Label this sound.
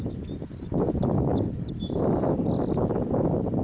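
wind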